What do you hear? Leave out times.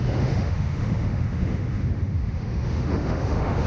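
Wind rushing over an action camera's microphone as a snowboard runs down through snow.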